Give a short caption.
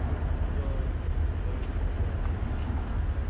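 Steady low rumble of outdoor background noise, uneven in strength throughout, with a few faint clicks.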